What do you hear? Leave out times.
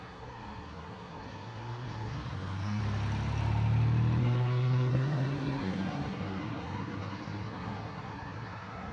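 Road traffic.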